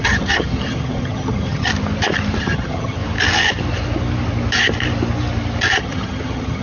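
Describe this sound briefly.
A large kitchen knife slicing a fresh root on a wooden chopping board.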